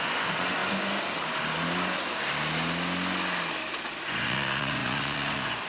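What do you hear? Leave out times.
Land Rover Discovery's engine revving hard in about four rises and falls as its tyres spin and churn through deep mud, trying to drive free.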